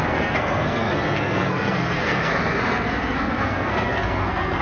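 Steady drone of piston aircraft engines overhead: a B-17 Flying Fortress's four radial engines, with a fighter's engine close by, as a loud, even rumble.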